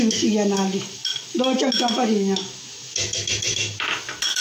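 A wooden spoon stirring and scraping onions and chicken frying in an aluminium pot, with sizzling. A run of sharp knocks against the pot starts about three seconds in.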